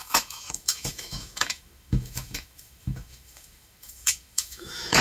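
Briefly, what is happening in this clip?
Cardstock being handled and set down on a craft mat: scattered light taps and paper rustles.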